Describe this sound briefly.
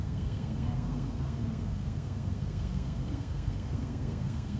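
Steady low background rumble.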